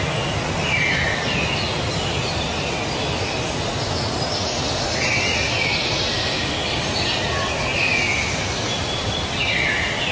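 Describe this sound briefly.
Nature soundscape.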